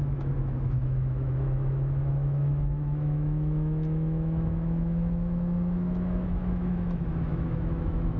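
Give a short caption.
Honda Civic EM2's D17A 1.7-litre VTEC four-cylinder engine heard from inside the cabin while cruising, over steady road noise. Its drone climbs slowly in pitch and eases back several times as the car speeds up and slows.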